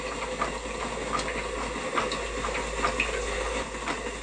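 Stuart Turner model steam engine running on steam and belt-driving a snap-together plastic beam-engine water pump, a quiet run with light, irregular ticks and clicks from the moving parts.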